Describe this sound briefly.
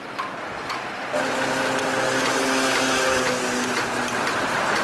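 A few sharp knocks, typical of tools on tram overhead-line fittings, over steady vehicle noise.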